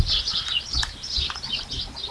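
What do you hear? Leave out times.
Small birds chirping and twittering steadily, a continuous run of short high chirps.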